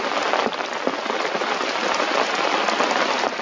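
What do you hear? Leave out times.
Steady rain falling on forest foliage and rock, with many individual drops ticking sharply close by.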